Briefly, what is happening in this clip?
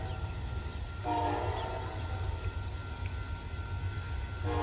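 Amtrak P42 locomotive's Nathan K5LA five-chime air horn sounding a chord over the low rumble of the train.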